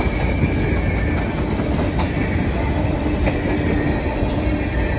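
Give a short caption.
Freight cars of a long mixed train rolling steadily past: a continuous rumble of steel wheels on rail with rhythmic clacking over the rail joints, and a faint wheel squeal that comes and goes.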